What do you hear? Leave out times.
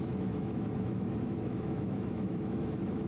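Steady cabin noise of a Boeing 767-300 airliner in flight on its descent: a constant rush of engine and airflow noise with a steady low hum running through it.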